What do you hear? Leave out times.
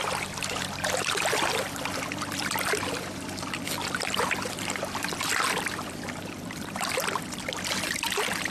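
Shallow river water splashing and trickling irregularly around hands cleaning a freshly gutted bass.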